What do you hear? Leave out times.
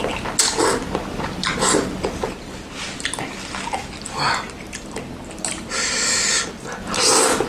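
Close-miked eating of spicy chicken noodles (mie ayam): several short, loud slurps of noodles spread through, with quieter chewing and wet mouth sounds between them.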